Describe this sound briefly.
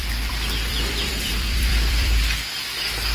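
Insects chirping.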